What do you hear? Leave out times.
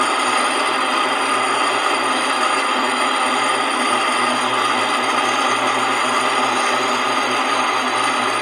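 Mueller laundry spin dryer running steadily, an even whirr with several steady high tones over it. By its noise the repairer puts the fault down to a motor bearing rather than a bushing.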